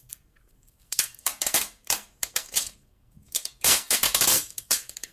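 Sharp plastic crackles and snaps from a Samsung Galaxy S3 Neo in its clear protective plastic film being gripped and turned over in the hands. They come in two clusters of rapid clicks, the louder one about three and a half seconds in.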